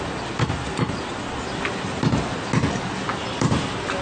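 Heavy butcher's cleaver chopping goat meat on a wooden log chopping block: about six sharp chops at an uneven pace, with a few lighter taps between them.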